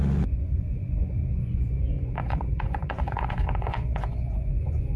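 Plastic vent caps of a wet lead-acid car battery being handled and fitted back onto the cells: a cluster of light plastic clicks and ticks in the middle, faint.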